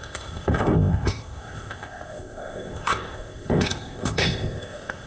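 Hand tools and metal parts knocking and clinking on a workbench: a handful of sharp metallic knocks, a few of them ringing briefly.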